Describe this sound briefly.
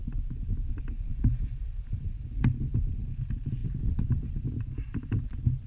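Fat bike being ridden over sand, heard from a bike- or body-mounted action camera: a steady low rumble of tyres and wind on the microphone.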